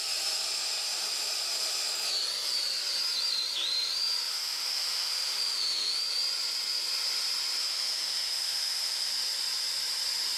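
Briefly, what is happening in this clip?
Brazing torch burning on a copper pipe.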